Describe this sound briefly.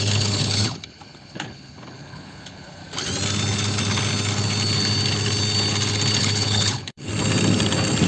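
A small electric motor on the boat running in abrupt on-off runs.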